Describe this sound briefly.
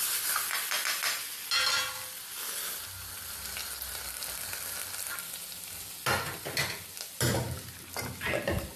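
Hot tempering oil sizzling loudly with crackles as it hits cooked bottle gourd kootu.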